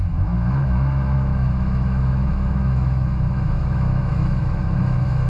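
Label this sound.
jet ski engine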